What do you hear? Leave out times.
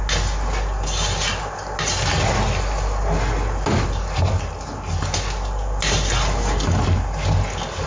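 Wooden spoon stirring rice and vegetables in a stainless steel pot.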